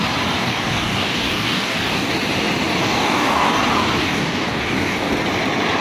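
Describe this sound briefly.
Road traffic on a multi-lane city avenue: steady tyre and engine noise.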